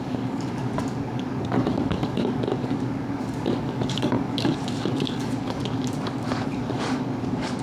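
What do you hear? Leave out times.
Hollow plastic ball-pit balls clicking and knocking together in irregular bursts as a ferret burrows and tunnels through them in a plastic tub.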